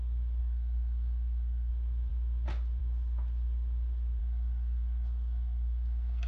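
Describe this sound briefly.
Loud, steady low electrical hum on the recording, the audio fault the uploader apologises for.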